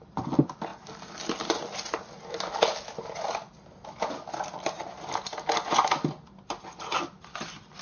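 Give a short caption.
Packaging of a collectible figure pack being torn open and crinkled by hand.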